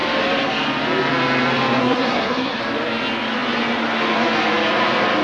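Several 500cc two-stroke Grand Prix racing motorcycles running together through a tight corner, their engine notes overlapping and shifting slightly in pitch.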